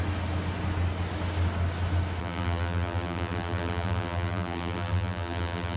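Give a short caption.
Steady low rumble of heavy diesel engines: concrete mixer trucks and a truck-mounted concrete pump running while the mixers discharge into the pump.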